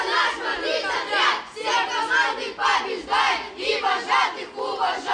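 A group of children's voices chanting together in short, rhythmic shouted phrases.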